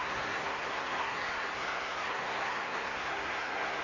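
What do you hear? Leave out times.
An audience applauding steadily, a dense even clapping with no break.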